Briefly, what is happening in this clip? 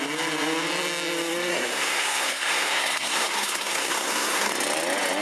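Several motoball motorcycle engines revving together, their pitch rising and falling.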